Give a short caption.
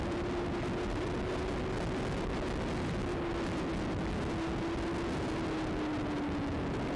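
Motorcycle riding in traffic: loud wind rush on the camera's microphone over a steady engine note, which drops in pitch as the bike slows.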